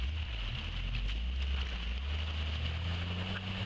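Jeep engine running under load as it drives through deep flood water, rising in pitch about three seconds in, over the rush and splash of the water.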